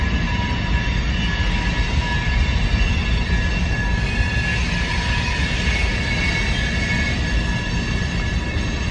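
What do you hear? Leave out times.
Yamaha snowmobile engine on a go-kart running at a steady speed: a continuous rumble with steady high-pitched whining tones over it.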